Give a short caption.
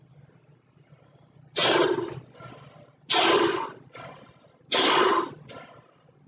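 A weather balloon being blown up by mouth.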